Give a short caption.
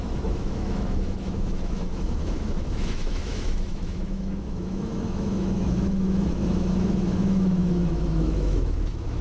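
Cummins ISL inline-six diesel engine of a 2006 Orion VII bus running loud and steady.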